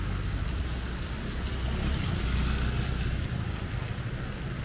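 Rainy street traffic: an even hiss of rain under a low engine rumble that swells about two to three seconds in, as a vehicle passes close by.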